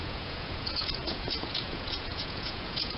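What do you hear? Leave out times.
European hedgehog eating from a dish: bursts of rapid, wet clicking chews and smacks with short pauses between them, over a steady hiss.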